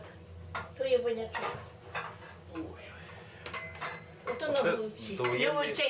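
Clay and crockery pots clattering and knocking together as they are moved about and lifted out of a low kitchen cupboard, with many sharp clinks.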